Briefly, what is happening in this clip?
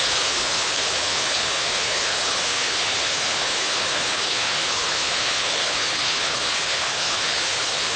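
Steady even hiss of outdoor background noise in a birch wood.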